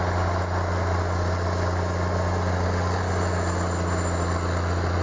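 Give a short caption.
Large tractor diesel engines running steadily under load.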